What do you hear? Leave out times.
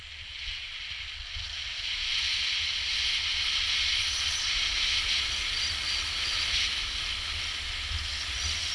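Wind buffeting the microphone, with the hiss of skis scraping over snow that swells and fades several times.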